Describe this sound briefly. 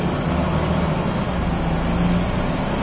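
VW 26.330 OTA bus engine heard from inside the passenger cabin.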